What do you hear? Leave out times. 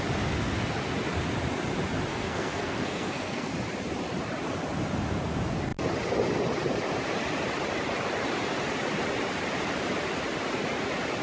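A canyon waterfall in flash flood, muddy water pouring down the rock face and churning through the pool and rocks below: a loud, steady rush of water.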